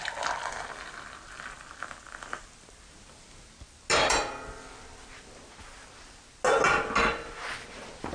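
Tea trickling faintly from an enamel pot through a mesh strainer into a cup. Then the enamel pot is set down on the gas stove's grate with a single sharp, ringing clank, and a few seconds later its lid goes on with several clinks.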